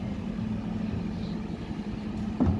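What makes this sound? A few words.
garbage truck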